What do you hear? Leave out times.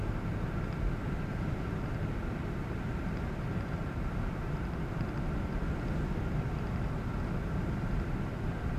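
Car driving steadily along a paved highway: an even low rumble of tyres and engine, with a faint steady high hum over it.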